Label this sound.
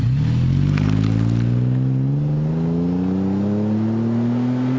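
car exhaust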